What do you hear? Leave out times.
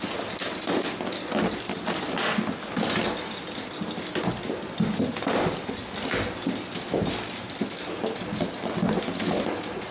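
Kittens playing on a tile floor and a fleece cat bed: irregular taps, scuffs and soft knocks of paws and bodies.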